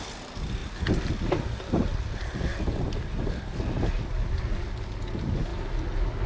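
Wind rumbling on a bike-mounted GoPro's microphone, with the bicycle rolling over the pavement. It starts about half a second in as the bike gets moving and stays steady after that.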